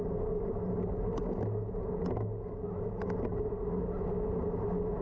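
Steady drone of a vehicle riding downhill on a mountain road, heard from a camera mounted on it, with low rumble and a few short clicks in the middle of the stretch.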